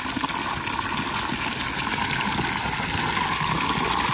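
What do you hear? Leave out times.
Water gushing from a hose, a steady spray that grows gradually louder.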